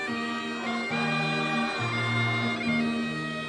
Comemorations of the Carnation Revolution/25 de abril in the town of Ançã, Cantanhede.
A group of children, locals, and town officials sing "Grandola Vila Morena" by Jose Afonso - one of the songs broadcasted as a military signal for the revolution.
25 April 2022, 11:30